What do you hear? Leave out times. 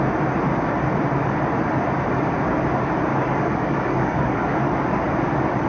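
Steady, even drone of a jet airliner cabin in flight: engine and airflow noise that does not change.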